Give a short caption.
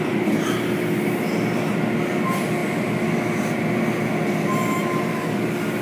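Automatic tunnel car wash machinery running: a steady mechanical rumble of water spraying, brushes turning and motors, with a brief high whine that comes and goes a few times.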